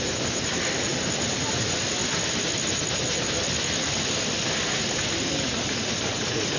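Steady hubbub of a crowd gathered outdoors, many people talking at once with no single clear voice. Through the first half a fast, high-pitched pulsing trill runs in the background.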